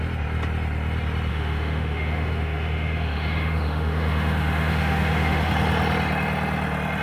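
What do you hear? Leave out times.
2005 Kawasaki Z750S inline-four engine started from cold. A sharp click.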